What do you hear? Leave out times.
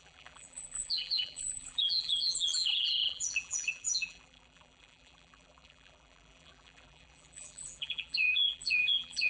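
Songbirds singing.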